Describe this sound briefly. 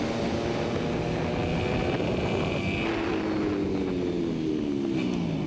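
Yamaha R15's single-cylinder four-stroke engine running at speed, heard from the rider's seat with heavy wind noise.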